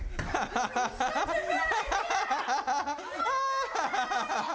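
Excited laughter and shrieks from a woman and a child, with one long held high-pitched yell about three and a half seconds in.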